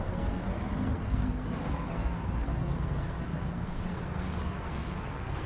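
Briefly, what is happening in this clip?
Paint roller rolling wet paint onto the flat steel side of a utility box: faint rubbing strokes in a quick, even rhythm.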